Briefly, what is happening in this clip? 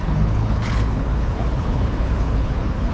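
City street noise heard from a moving bicycle: a steady rumble of road traffic mixed with wind on the microphone.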